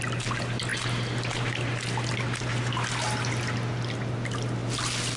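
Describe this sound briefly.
Public-bath ambience: water dripping and trickling over a steady low hum.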